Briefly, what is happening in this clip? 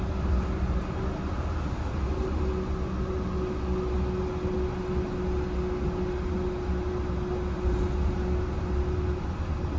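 Yurikamome rubber-tyred automated guideway train running at speed on its elevated track, heard from inside the front of the car: a steady low rumble of tyres on the guideway, with a steady hum that fades in and out several times.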